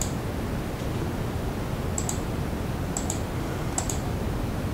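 Computer mouse button clicks: about five sharp, light clicks spread unevenly, each a quick pair of ticks as the button goes down and comes up, over a faint steady hiss.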